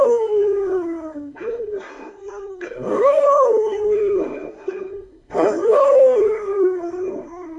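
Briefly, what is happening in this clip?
Basset hound howling over and over, about seven long howls. Each begins sharply, rises briefly.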